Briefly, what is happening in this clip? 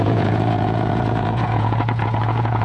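A petrol-engined vibratory plate compactor runs steadily, compacting a fresh hot-asphalt road patch.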